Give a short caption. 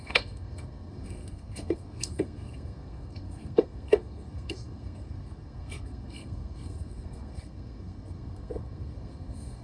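Scattered small metallic clicks and scrapes of a Phillips screwdriver and screws being worked back into a Honda mower's blade clutch assembly.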